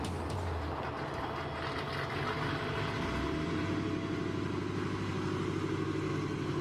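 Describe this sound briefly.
A Ford F100 pickup's Cadillac CTS-V V8 running as the truck drives.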